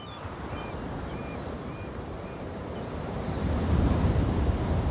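Sea surf and wind noise swelling steadily louder, with a few short gull cries in the first three seconds and a deep rumble building near the end.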